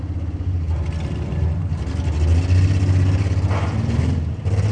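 Engines of a skid-steer loader and demolition-derby vehicles running with a steady low drone, their pitch rising and falling as they rev.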